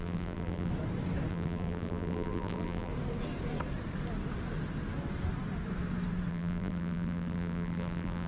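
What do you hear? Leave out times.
Steady drone of a parked Boeing 787 Dreamliner's cabin air conditioning.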